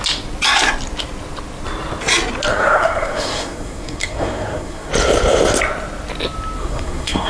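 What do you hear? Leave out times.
Close-miked slurping and chewing of spicy Shin Ramyun noodles in soup: irregular wet mouth clicks, sucking slurps and smacks.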